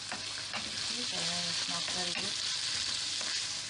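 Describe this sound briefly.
Chickpeas, carrots and tomato sizzling in hot oil in a frying pan as a wooden spatula stirs them.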